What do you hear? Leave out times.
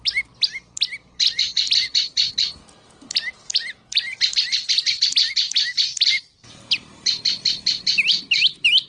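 Prenjak lumut songbird calling.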